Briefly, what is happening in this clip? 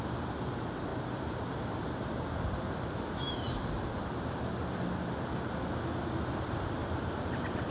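Outdoor insect chorus: a steady, high-pitched pulsing drone of chirring insects over a faint hiss.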